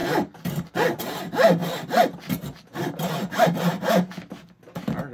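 Hand hacksaw cutting through a wooden Lincoln Log toy log, in steady back-and-forth strokes about two a second.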